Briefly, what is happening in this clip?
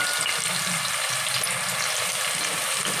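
Chopped red onions and curry leaves sizzling steadily in hot oil in a pot, frying until they brown.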